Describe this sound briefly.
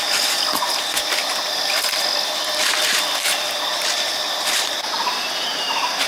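Tropical forest ambience.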